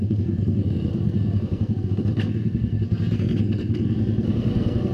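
Yamaha Xabre motorcycle's single-cylinder engine running steadily as the bike rides through deep, loose sand, with one sharp click about two and a half seconds in.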